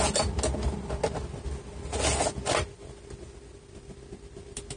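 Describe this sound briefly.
Plastic clicks, knocks and scraping as a DVD drive blanking plate is pushed into the optical drive bay of a Lenovo IdeaPad 330-17IKB laptop.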